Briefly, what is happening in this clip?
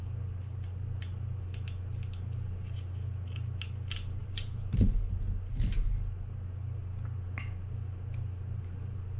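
Light metallic clicks and ticks of a mini screwdriver and the parts of a Mitchell 300 spinning reel being handled as its plate is screwed down.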